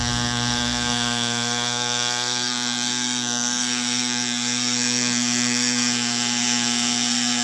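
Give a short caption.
A PAW 80 BR C ball-raced, Schnuerle-ported 0.8cc model diesel engine running steadily on a test stand and turning a propeller: an even, unchanging buzz.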